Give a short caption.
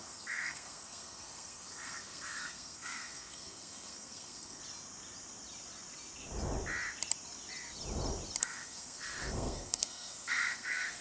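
Bird calls outdoors: scattered short calls over a steady high hiss.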